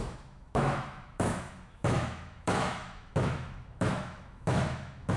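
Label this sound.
hammer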